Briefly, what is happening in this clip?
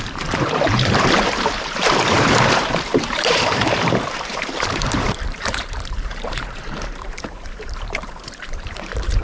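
Wind buffeting the microphone while water splashes and laps around a canoe on choppy lake water.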